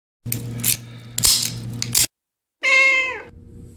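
Domestic cat sounds: about two seconds of harsh, noisy bursts, then one short meow that falls in pitch.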